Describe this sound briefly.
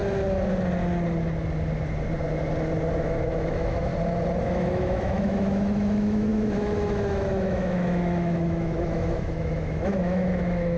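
A vehicle engine pulling uphill, its pitch rising and falling with the throttle.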